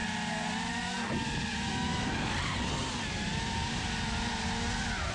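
Brushless motors and propellers of a 5-inch FPV quadcopter (T-Motor Pacer 1950KV motors on 6S) whining in flight, the pitch dipping and rising a little with throttle.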